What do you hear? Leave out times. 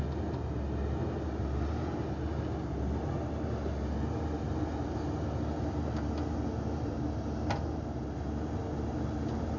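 JCB 3DX backhoe loader's diesel engine running steadily under load while the backhoe digs soil.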